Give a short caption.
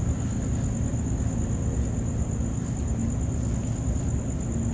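A cricket trilling steadily at a high pitch over a low steady hum.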